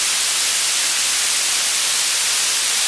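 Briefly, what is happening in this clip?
Steady hiss of static, strongest in the high end, with no other sound standing out: recording noise from a quiet room.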